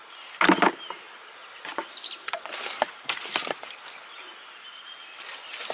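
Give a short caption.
Dry sticks and deadwood knocking and clattering as they are handled and stacked by hand.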